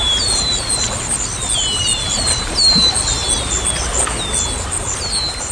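Nature ambience: insects chirping in a steady high pulsing chorus, with a bird giving short downward-sliding chirps every half second or so. It fades out near the end.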